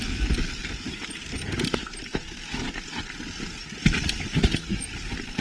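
Mountain bike descending a rough, rocky trail: tyres on dirt and rock under a steady rush of noise, with frequent irregular knocks and rattles from the bike as it hits roots and rocks.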